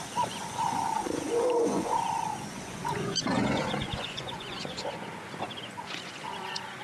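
Savanna wildlife sounds: wild animal calls, with a louder cry about three and a half seconds in, followed by quick repeated bird chirps.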